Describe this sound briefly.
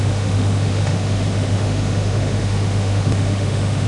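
Breville Barista Express espresso machine running with a steady low hum, typical of its vibratory pump.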